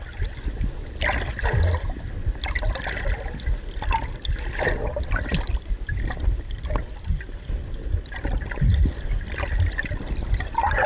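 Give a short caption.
Water heard through a submerged camera: muffled gurgling and sloshing over a steady low rumble, with scattered dull knocks and swishes.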